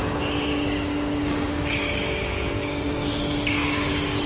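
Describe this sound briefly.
Badminton rally in a large, echoing hall: rackets hitting the shuttlecock in a run of sharp pops, with court shoes squeaking briefly on the floor between shots.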